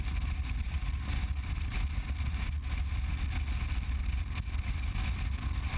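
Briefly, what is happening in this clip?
Cruiser motorcycle riding at a steady speed, heard from the rider's position: a steady low rumble of engine and wind rush, with no revving or gear changes.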